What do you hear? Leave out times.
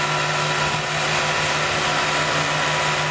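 Diesel engine of a New Holland four-wheel tractor running steadily under load while it pulls a disc plough.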